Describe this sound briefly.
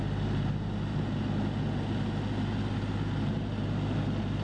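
Diesel engine of a small 3-ton road roller running steadily as the roller drives.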